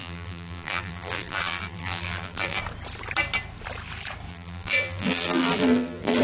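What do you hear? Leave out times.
Water sloshing and splashing in a large aluminium pot holding goat legs in turmeric water, with scattered sharp knocks.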